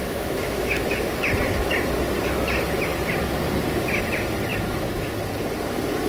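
Small birds chirping: a string of short, high chirps for several seconds, thinning out near the end, over a steady low hum of outdoor background noise.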